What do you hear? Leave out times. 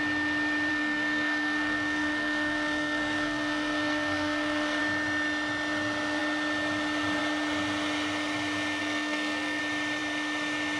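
A CNC wood router's high-speed spindle runs steadily with a constant high whine over dense cutting noise as its bit carves a relief into a wooden board.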